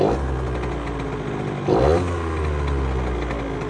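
Piaggio Zip scooter's two-stroke engine with a Malossi MHR 70cc race cylinder kit, running and revved sharply twice, once just after the start and again about two seconds in, the revs falling away after each blip.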